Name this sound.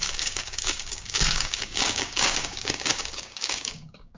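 card pack wrapper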